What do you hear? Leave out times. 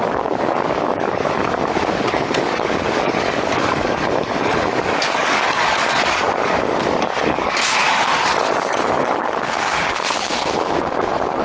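Bilevel passenger train cars rolling through a rail yard: a steady rumble and rush of wheels on track, broken by many sharp clicks and clacks as the wheels cross rail joints and switches.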